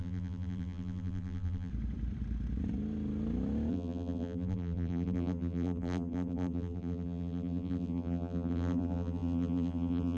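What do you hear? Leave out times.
Can-Am Outlander XMR 650 ATV's V-twin engine running under way, its pitch dropping and climbing again several times as the throttle is eased off and opened back up.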